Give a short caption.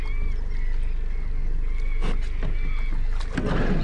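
A small boat's engine running steadily with a low hum, while seabirds call repeatedly in short, rising-and-falling cries.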